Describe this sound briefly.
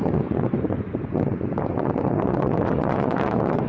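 Road traffic: cars passing one after another, their tyre and engine noise swelling and fading, with wind buffeting the microphone.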